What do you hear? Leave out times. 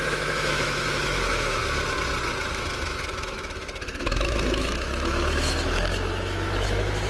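Tractor engine running steadily while pulling rotary spiked weeders through the soil between potato rows.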